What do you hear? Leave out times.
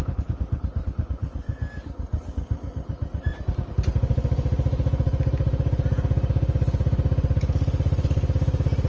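A small engine running steadily with a constant hum.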